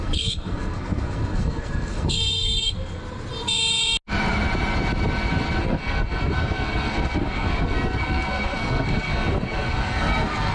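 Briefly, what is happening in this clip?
Road noise from riding an open vehicle along a highway: a steady low rumble.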